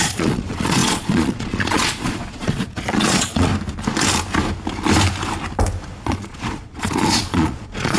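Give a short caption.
Hands squeezing and kneading thick slime.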